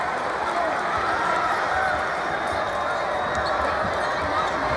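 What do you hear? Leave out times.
Arena crowd noise of many overlapping voices, with a basketball being dribbled on a hardwood court.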